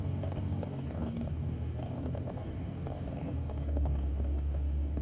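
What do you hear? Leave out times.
A 2002 MCI D4000 coach's Detroit Diesel Series 60 engine, heard from the rear of the cabin as the bus runs along.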